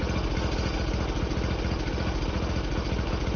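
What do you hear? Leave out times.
Kobelco SS1 mini excavator's engine running steadily at idle, just started with a jump pack on a dead battery.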